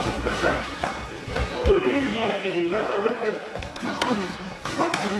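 Gloved punches and kicks landing during Muay Thai sparring: several sharp thuds scattered through, over indistinct talking.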